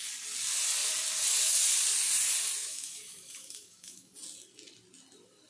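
Sizzling hiss from a hot iron tawa as thin patishapta batter cooks on it. It swells over the first two seconds and then dies away.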